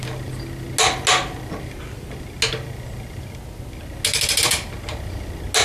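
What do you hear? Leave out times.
Click-type torque wrench ratcheting in short bursts of clicks, again and again, as cylinder head bolts are tightened to 30 ft-lb, the first step of a three-step torque sequence.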